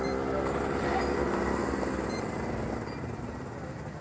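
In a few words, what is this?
vehicle engine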